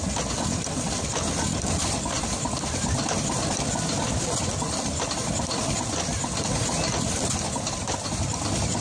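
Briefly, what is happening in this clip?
Marvel draw cut power hacksaw sawing through a thick-walled steel pipe, its blade rasping back and forth in the cut, with a repeated clicking that the owner suspects comes from the saw being driven the wrong way round. The hit-or-miss engine that drives it runs underneath.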